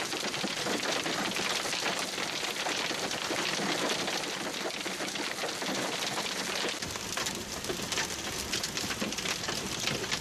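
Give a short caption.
Hailstones about an inch across pelting the roof and windshield of a vehicle, heard from inside the cabin: a dense, steady clatter of countless impacts.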